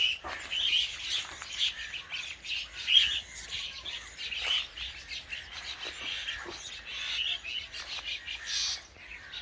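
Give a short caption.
Myna chicks calling from a tree: rapid, repeated harsh chirps and squawks.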